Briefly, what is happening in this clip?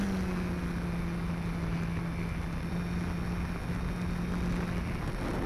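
Multiplex FunCub RC plane's electric motor and propeller running in flight, heard from a camera mounted on the plane. A steady hum shifts pitch a few times as the throttle changes.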